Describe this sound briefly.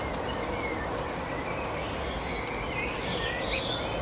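European goldfinches twittering.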